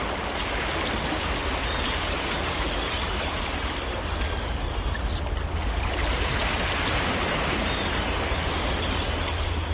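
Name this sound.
water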